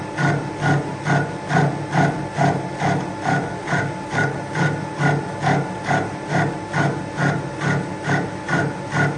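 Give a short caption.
Sheldon Vernon horizontal mill's arbor-mounted milling cutter taking a 0.100-inch-deep cut.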